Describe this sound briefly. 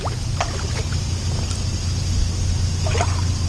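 Kayak paddle strokes from an inflatable kayak: the paddle blades dip and splash in pond water at irregular intervals, with drips between strokes, over a steady low rumble.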